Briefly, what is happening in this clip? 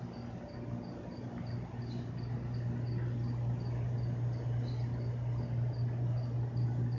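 Steady low hum of the shop's aquarium pumps and filtration.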